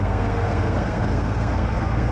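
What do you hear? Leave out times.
Diesel engine of an older JCB tracked excavator running steadily as it digs and swings loads of dirt.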